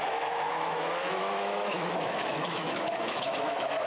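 Ford Focus WRC rally car's turbocharged four-cylinder engine driven hard on tarmac, its note holding high with a couple of small pitch steps as it accelerates through the gears.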